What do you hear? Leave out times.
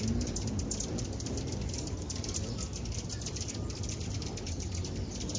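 Many hummingbirds chipping and chittering around feeders: a dense, continuous stream of high, rapid ticking notes over a low hum.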